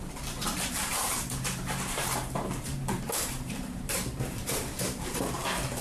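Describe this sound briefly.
Foil hockey card pack wrappers crinkling and rustling in the hands, with irregular sharp crackles as packs are pulled from the box and torn open.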